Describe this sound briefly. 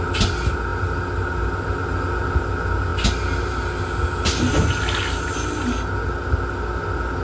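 M7 railcar toilet flushing.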